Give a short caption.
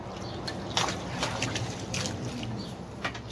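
Water trickling and dripping, with many short, sharp clicks and smacks scattered through it.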